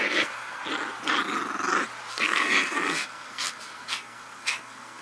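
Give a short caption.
Miniature pinscher puppy growling in repeated short bouts while playing with a toy, mixed with sharp clicks and taps.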